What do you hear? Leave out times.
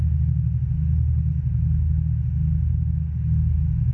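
Lifeboat running at speed: a steady, muffled low rumble of engine and hull.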